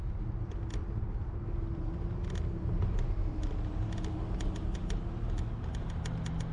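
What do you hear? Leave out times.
Outdoor ambience dominated by low wind rumble and handling noise on a moving camera, with many small clicks and rattles.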